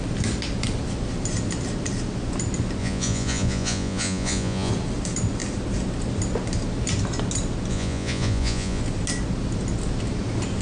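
Small screwdriver and tiny frame screws clicking and ticking irregularly as a plate is unscrewed from an FPV racing drone's frame and the parts are handled.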